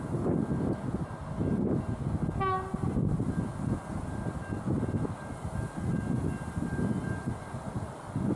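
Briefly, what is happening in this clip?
Victorian Railways K-class steam locomotive K183 passing close by with a train of carriages.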